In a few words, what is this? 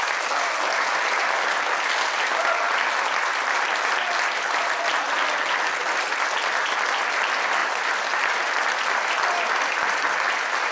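audience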